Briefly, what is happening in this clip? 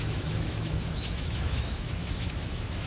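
Outdoor ambience.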